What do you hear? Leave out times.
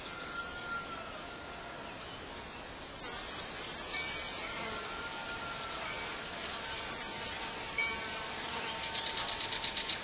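Night nature ambience.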